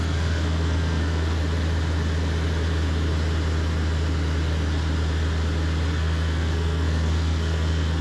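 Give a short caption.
Small single-engine propeller aircraft's engine and propeller running at steady cruise power, heard from inside the cockpit as a constant low drone that holds the same pitch throughout.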